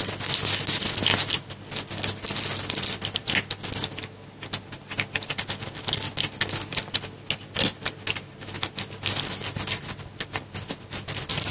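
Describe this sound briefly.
Kitten crunching dry kibble.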